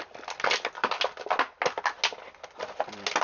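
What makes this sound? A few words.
plastic packaging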